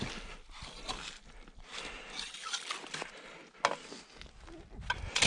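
A metal bar prodding and scraping a sawn block of ice in a fishing hole: irregular crunching and scraping, with a sharp knock about three and a half seconds in and another just before the end.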